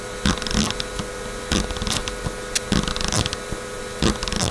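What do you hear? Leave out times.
Bourns PEC11R incremental rotary encoder turned by hand.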